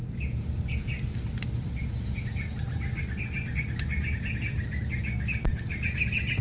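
Small birds chirping in quick repeated notes, over a steady low rumble, with one sharp click about five and a half seconds in.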